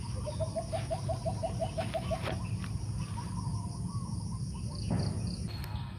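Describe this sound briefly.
Evening insect chorus, a steady high-pitched cricket-like trilling.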